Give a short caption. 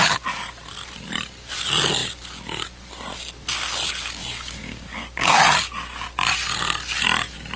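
Jaguar calling: a series of loud, rough calls at uneven intervals.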